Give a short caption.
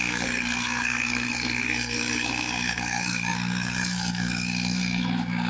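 Diesel tractor engine running steadily, its pitch shifting slightly a few times, over a haze of background noise.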